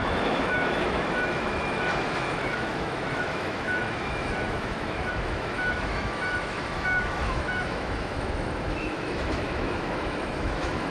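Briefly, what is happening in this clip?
Boeing 747-400's four turbofan engines running at taxi power: a steady rumble with high whining tones, slowly fading as the jet moves away.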